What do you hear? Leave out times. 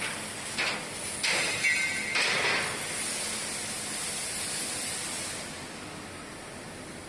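Steel-fabrication workshop noise: the hiss and crackle of MIG welding on steel beams.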